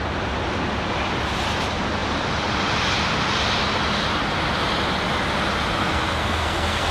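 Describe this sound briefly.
Pair of EMD diesel locomotives running at a distance as they approach, a steady low rumble, over a constant hum of city traffic.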